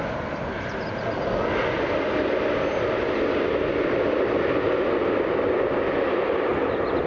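Airliner engines running: a steady noise that dips slightly about half a second in, then grows a little louder and deeper.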